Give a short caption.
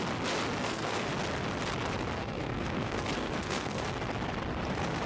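Explosive implosion of the reinforced-concrete Kingdome heard close up: a low rumble.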